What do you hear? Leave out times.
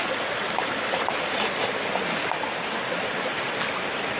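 Knife and metal tongs clicking and knocking against a wooden cutting board and metal tray while a steak is sliced.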